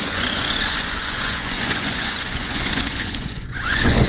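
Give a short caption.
HSP RC buggy's motor and drivetrain whining as it drives fast on asphalt, the pitch rising again and again as it accelerates, with tyre and road rumble heard through the car-mounted microphone.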